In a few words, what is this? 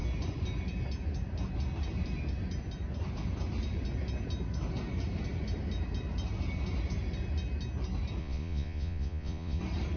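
freight train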